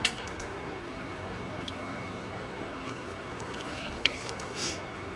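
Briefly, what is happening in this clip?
Wet mouth sounds of a person chewing sauced fried chicken.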